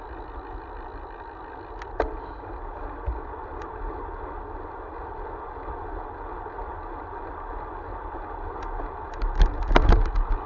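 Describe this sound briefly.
Steady wind and road noise on a camera travelling along a road.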